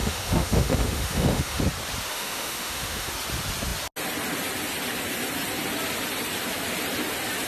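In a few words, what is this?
storm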